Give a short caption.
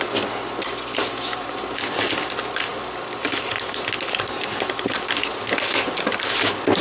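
Foil paper crinkling and crackling as it is folded and creased by hand. There are scattered sharp crackles throughout.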